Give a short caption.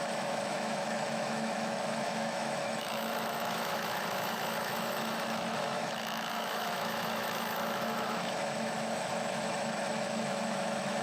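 Milling machine running with a roughing end mill cutting the teeth into a brass-coloured jaw blank.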